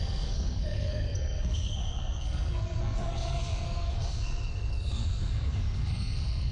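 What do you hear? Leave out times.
Basketball game sounds in a gym: a ball bouncing, sneakers squeaking in many short high chirps on the court floor, and players calling out.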